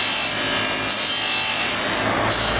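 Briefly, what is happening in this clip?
A spinning buffing wheel pressed against a metal pressure-cooker pot as it is polished.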